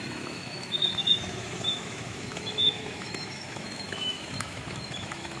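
Footsteps of a large group of runners on an asphalt road: a steady patter of many feet, with a few short high chirps in the first half.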